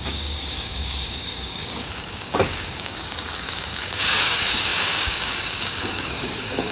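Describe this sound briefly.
Red onion slices and bubbling teriyaki sauce sizzling on a hot flat-top griddle, a steady hiss.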